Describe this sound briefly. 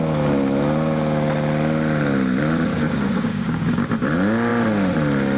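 Ford RS200 Group B rally car's turbocharged four-cylinder engine being revved over and over.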